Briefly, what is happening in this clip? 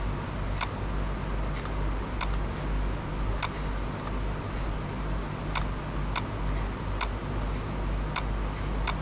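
Computer mouse clicking: about nine sharp single clicks at uneven intervals, over a steady low hum.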